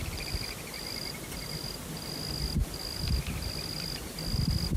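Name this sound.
insect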